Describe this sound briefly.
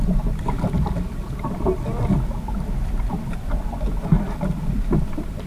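Handling knocks and thumps in a small outrigger fishing boat as a handline is hauled in by hand, over a low rumble of wind and sea.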